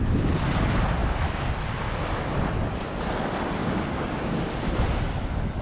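Surf breaking and washing up a beach, with wind rumbling on the microphone.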